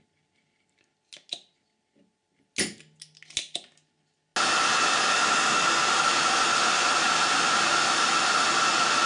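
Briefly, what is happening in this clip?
Cheap hot-air heat gun blowing steadily, a loud even rush with a steady whine in it, heating the board to solder in new output transistors.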